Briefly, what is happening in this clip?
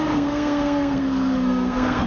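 Legends race car's motorcycle-derived four-cylinder engine at racing speed, heard from inside the cockpit.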